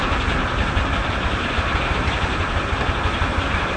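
Stationary sawmill running, belt-driven by a 1927 Rumely OilPull Model E tractor's two-cylinder kerosene engine: a steady, loud mix of engine beat and machinery noise.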